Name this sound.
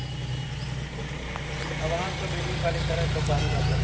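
engine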